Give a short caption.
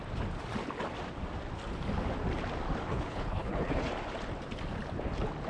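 Wind buffeting the microphone, with sea water lapping around a fishing kayak: a steady rushing noise.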